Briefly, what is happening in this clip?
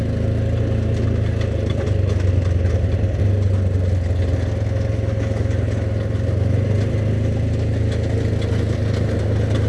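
ATV engine running steadily under way.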